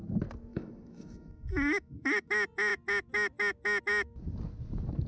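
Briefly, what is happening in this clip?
Duck call being blown by a hunter: one longer note.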